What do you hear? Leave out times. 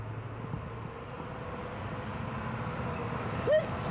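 Steady street traffic noise.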